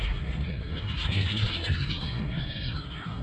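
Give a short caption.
Small birds chirping: a run of short, quickly repeated calls.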